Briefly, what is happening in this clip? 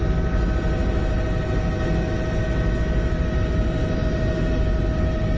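A steady, loud engine drone with a constant hum whose pitch does not change.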